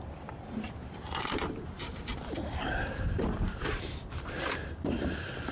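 Footsteps on slushy snow and the rear fender deck with its seat, just lifted off a John Deere GX345 lawn tractor, being carried and set down on the ground: a few irregular scuffs and knocks.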